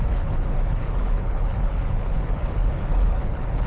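Kenworth T680 semi truck heard from inside the cab while cruising on the highway: a steady low rumble of engine and road noise.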